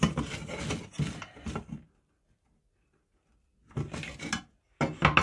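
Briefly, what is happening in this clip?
An old steel first-aid tin handled on a wooden bench: the lid pushed onto and worked against the body, with irregular scrapes, clinks and knocks of metal on metal and metal on wood.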